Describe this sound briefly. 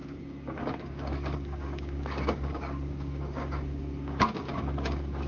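Mini excavator (02 class) engine running steadily while its toothed bucket digs into rocky soil.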